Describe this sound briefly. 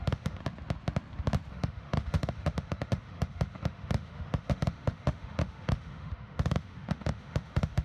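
Aerial fireworks display.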